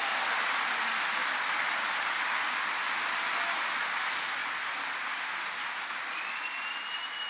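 A large audience applauding: dense, steady clapping that begins to fade near the end.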